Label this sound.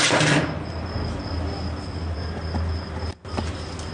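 hand saw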